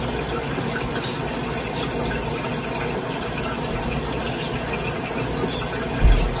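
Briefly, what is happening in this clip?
Steady hum of a running microwave oven, played back through computer speakers.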